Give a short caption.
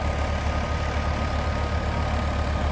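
Fiat 480 tractor's diesel engine running steadily, powering a thresher that is being fed sheaves of cut crop, the engine and the threshing machinery forming one continuous mechanical drone.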